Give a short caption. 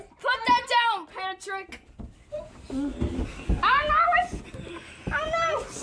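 Children's voices shouting and calling out in play.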